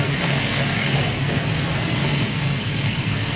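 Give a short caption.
Steady mechanical drone with a low hum under an even hiss.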